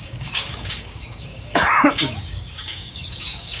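Small caged birds fluttering and hopping about in a wire cage, with one short, louder sound falling in pitch about halfway through.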